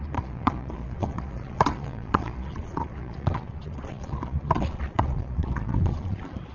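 Handball rally: an uneven string of sharp smacks as a small rubber handball is slapped by hand and strikes the concrete wall and court, with players' footsteps scuffing on the concrete.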